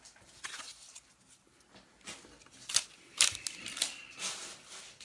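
Football trading cards being handled and flipped through, with soft slides and scattered light clicks and taps, a few sharper ones past the middle.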